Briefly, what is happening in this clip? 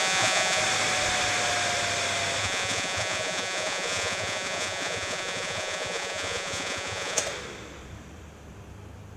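Temperature-controlled CPU cooler fan from a stock AMD cooler whirring.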